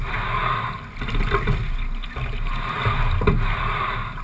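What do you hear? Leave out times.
Single racing scull being rowed at a steady-state pace of about 17-18 strokes a minute.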